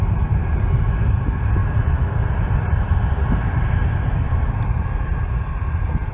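Distant jet airliner on the runway: a steady low rumble that eases slightly near the end.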